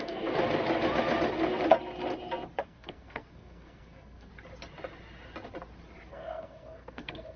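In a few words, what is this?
sewing machine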